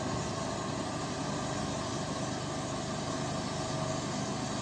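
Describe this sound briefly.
Portable band sawmill running steadily, its small engine driving the band blade through a log.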